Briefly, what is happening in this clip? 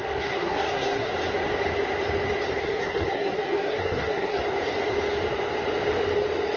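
R160A New York City subway car running at speed through a tunnel, heard from inside the car: a steady rumble and rush of wheels on rail with a held whining tone.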